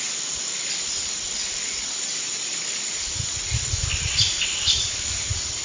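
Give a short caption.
Forest ambience: a steady high-pitched insect drone.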